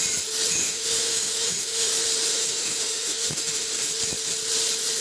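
Electric angle grinder running with a steady motor whine, its abrasive disc grinding the end of an old steel drill bit held in a vise, giving a steady high hiss.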